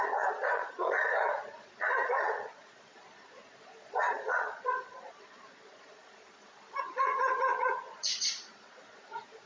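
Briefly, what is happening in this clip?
A dog barking in clusters of several quick barks, with short pauses between the clusters.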